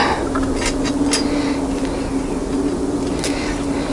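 A steady low hum, with a few faint rustles and clicks as garden netting and plastic mesh are pulled aside.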